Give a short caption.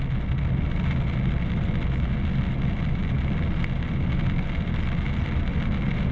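Car driving on a wet road, heard from inside the cabin: a steady engine hum under constant road and tyre noise.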